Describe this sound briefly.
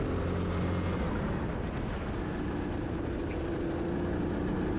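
Birel rental kart's engine recorded onboard at racing speed. Its pitch repeatedly rises under throttle and drops as the driver lifts for the corners.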